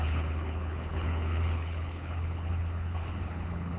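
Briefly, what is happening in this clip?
Heavy truck's diesel engine running with a deep, steady drone as the truck moves off.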